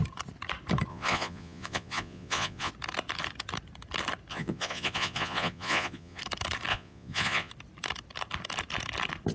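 A 2x2 puzzle cube being turned quickly by hand, its plastic layers clicking and clacking with each twist in an irregular run of clicks, as a sequence of moves is worked through to finish the solve.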